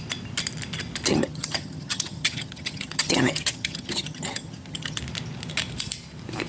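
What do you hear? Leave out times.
Metal stapler being handled and opened up, its top and staple magazine clicking and rattling in a long run of small metal clicks.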